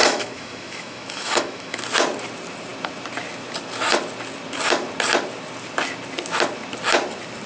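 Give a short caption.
Kitchen knife chopping frozen mango on a plastic cutting board: about ten sharp knocks of the blade striking the board at an uneven pace.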